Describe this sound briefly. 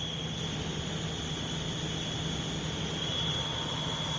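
Ingersoll Rand VHP400WIR diesel portable air compressor running steadily, a constant engine hum with a steady high-pitched whine over it.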